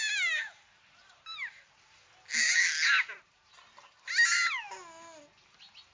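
Infant squealing and babbling in about five short, high-pitched bursts, one about four and a half seconds in sliding down in pitch.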